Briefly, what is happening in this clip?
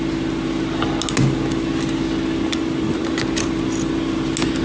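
Scattered, irregular small metallic clicks and ticks of a lock pick working the spool pins inside a Lockwood 334 brass padlock, over a faint steady hum.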